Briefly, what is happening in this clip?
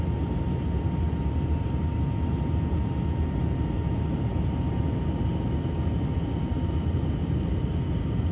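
Steady jet-engine and airflow noise heard inside an airliner cabin: a constant deep rush with a thin, even whine running over it.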